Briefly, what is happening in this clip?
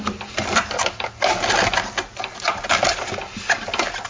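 Press-fit wheels being pushed onto the plastic gearmotor output shafts of a small robot rover, with the plastic chassis handled and set down on a wooden table. The result is an irregular string of clicks and knocks with some rubbing.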